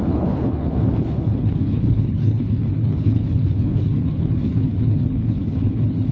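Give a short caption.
Steady cabin noise of a Boeing 737-800 in flight, jet engines and rushing airflow as heard from a passenger seat.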